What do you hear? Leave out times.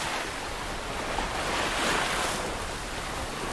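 Sea water rushing and splashing along the hulls of an Xquisite X5 sailing catamaran under way, with wind buffeting the microphone.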